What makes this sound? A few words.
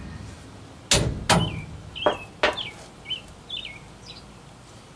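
hand tools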